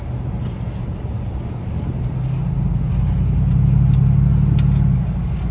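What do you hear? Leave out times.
Engine and road noise inside a moving vehicle, a steady low hum.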